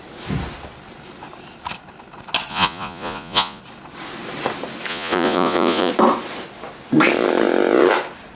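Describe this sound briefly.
Wet mouth noises.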